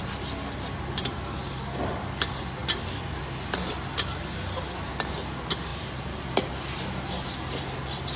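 A metal spatula scraping and clanking in a wok as pad thai is stir-fried, over a steady sizzle. About eight sharp, irregular clanks stand out above the frying.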